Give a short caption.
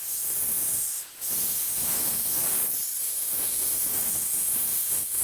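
2x42 belt sander running, its abrasive belt grinding a red G-Carta handle scale against the steel tang with a steady hiss over a low motor hum.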